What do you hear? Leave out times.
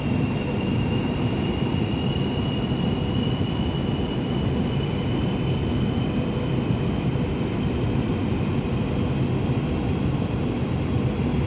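Chinese CRH high-speed electric multiple unit moving slowly along the platform as it pulls out, with a steady rumble and a thin whine that rises slowly in pitch as the train gathers speed.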